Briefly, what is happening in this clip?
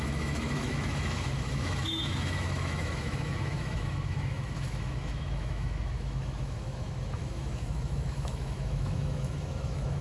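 A steady low hum.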